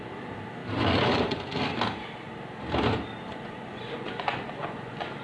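A small welded steel plate handled and set down on the welding bench: a few short scrapes and knocks, the loudest about half a second in, between quiet stretches.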